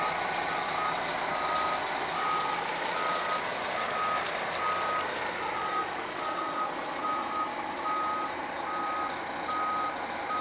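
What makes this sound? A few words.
reverse alarm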